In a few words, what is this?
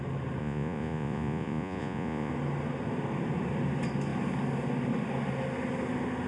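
traffic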